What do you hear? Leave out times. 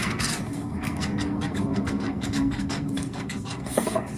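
Felt-tip marker rubbing back and forth on corrugated cardboard as a shape is coloured in, in rapid repeated strokes.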